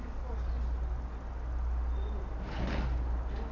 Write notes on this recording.
Listening to recycling. #WLD2018